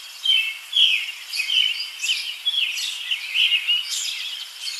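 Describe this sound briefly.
Birds chirping.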